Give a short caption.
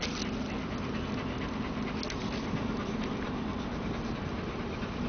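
German Shepherd panting inside a moving car's cabin, over a steady low drone from the car, with a few sharp clicks.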